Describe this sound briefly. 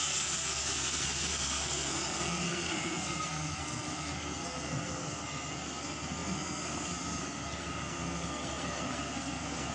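Doosan 140W wheeled excavator's diesel engine running steadily as it digs gravel.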